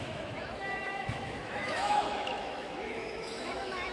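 A ball bouncing a few times on the hard court floor of a large gym hall, over the chatter of spectators and players.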